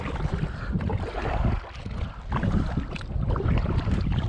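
Kayak paddle strokes, the blades dipping and splashing in the water, with wind buffeting the microphone in a low rumble.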